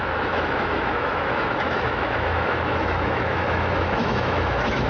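KiHa 185 series diesel railcar approaching, its engine drone and wheel-on-rail noise slowly getting louder, with a few sharp clicks from the wheels near the end.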